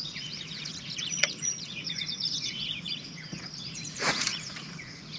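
Songbirds chirping and singing around a calm lake, with a single sharp click about a second in and a brief whoosh of a fishing rod being cast about three and a half seconds in.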